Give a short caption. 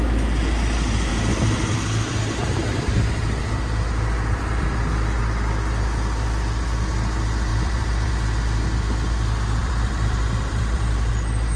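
City street traffic.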